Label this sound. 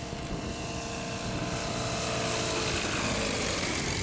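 airplane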